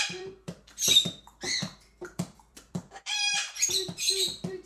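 Excited pet parrots, an African grey and a white-fronted Amazon, giving short high squeaky chirps and whistles over a run of soft knocks, about two a second. A steady low tone comes in about four seconds in.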